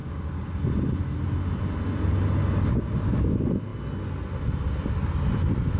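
Hino 338 truck's J08E diesel engine running to drive the hydraulics while the knuckle-boom grapple crane is worked, with wind on the microphone. Two brief knocks, about two and a half seconds in and near the end.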